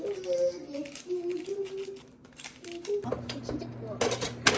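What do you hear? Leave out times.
A young child singing to themself, with sharp clicks and knocks of kitchen utensils and dishes throughout.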